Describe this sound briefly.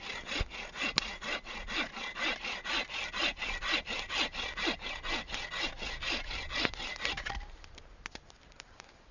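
Campfire crackling with scattered sharp pops.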